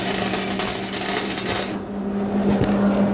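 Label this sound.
welder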